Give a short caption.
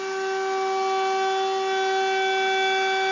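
Router in a router table running with a steady high whine, cutting a round-over on the edges of a cherry guitar body. Its level rises and falls a little as the wood is fed past the bit.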